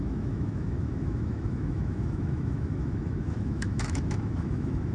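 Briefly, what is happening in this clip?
Boeing 737-800 cabin noise on the takeoff roll: its CFM56-7B turbofans at takeoff thrust and the airframe rolling down the runway give a loud, steady low rumble.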